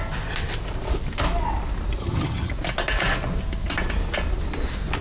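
A handful of sharp metallic clinks and knocks, the loudest about a second and a half and about three seconds in, as a stiff hood-hinge coil spring and the clamped hinge shift against a bolt in a milling machine's chuck while the mill table is raised by hand. A low steady hum runs underneath.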